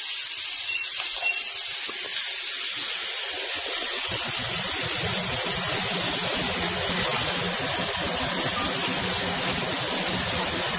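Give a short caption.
Grated carrot and onion sizzling as they fry in a non-stick pan.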